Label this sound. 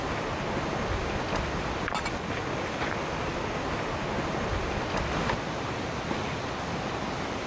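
rain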